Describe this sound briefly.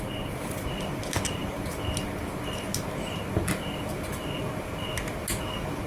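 Small hex screwdriver backing out the tiny screws on an FPV camera's side mount.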